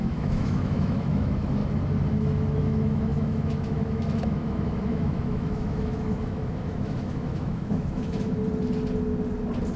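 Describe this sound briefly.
Engine of a 1998 MAN NG 313 articulated city bus running while the bus drives, its pitch rising and falling several times through the stretch.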